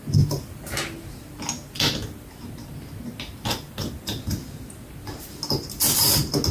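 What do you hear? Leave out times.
Olivetti Lettera 22 typewriter's carriage and platen parts being handled, giving scattered small metallic clicks and knocks.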